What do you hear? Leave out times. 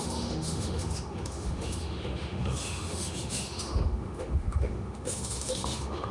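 Straight razor scraping through lathered stubble in several short, faint, raspy strokes.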